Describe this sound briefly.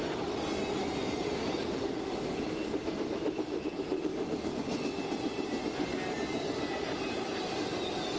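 Long freight train of autorack cars rolling past: a steady, loud rolling noise of steel wheels on rail, with faint thin high-pitched wheel squeal over it.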